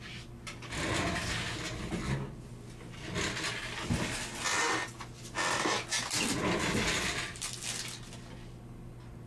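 Rustling and handling noises with a few light knocks, and one sharp click about six seconds in: plastic card holders being fetched and handled.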